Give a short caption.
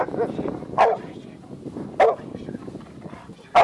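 A deaf white boxer barking repeatedly at a helper hidden behind a training blind, the bark and hold of protection-sport blind work.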